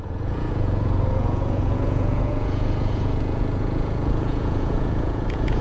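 Motorcycle engine running while riding along, its pitch rising a little about half a second in as the bike speeds up, with wind rushing over the microphone.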